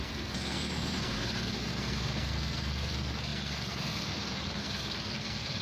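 Heavy vehicle engines idling in a traffic jam: a steady low drone over a wash of traffic noise, a little louder from about half a second in.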